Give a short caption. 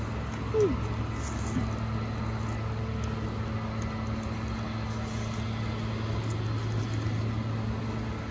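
A steady low hum.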